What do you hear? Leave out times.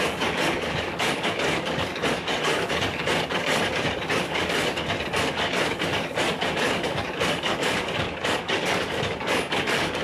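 Electric multi-pestle pounding mill, its row of pestles dropping into mortars of red pepper: a steady, rhythmic clatter of knocks that sounds like a train running.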